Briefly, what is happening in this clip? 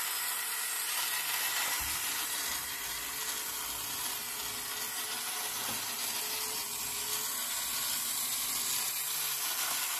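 Small battery-powered electric motor and tin gear train of a 1950s Line-Mar television truck toy running, a steady whir as it turns the rotating cameramen figures.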